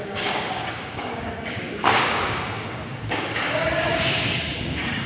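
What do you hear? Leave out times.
Inline hockey play in an echoing arena.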